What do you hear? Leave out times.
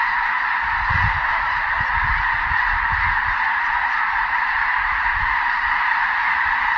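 A huge flock of snow geese calling all at once, a continuous dense din of high honks and yelps.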